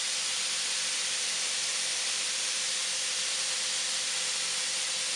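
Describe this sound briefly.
Kelderman air-ride suspension on a Ford F350 letting air out of its airbags to lower the truck.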